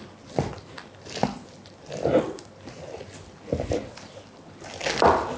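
Long knife cutting into a smoked beef hammer (bone-in beef shank): a handful of faint, short crunching cuts through the crusted bark and the tender meat, about one a second.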